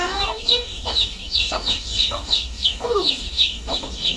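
Chickens calling: short high peeping chirps several times a second, with a lower drawn-out call near the start and a falling call about three seconds in.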